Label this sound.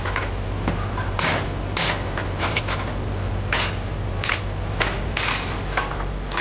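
clatter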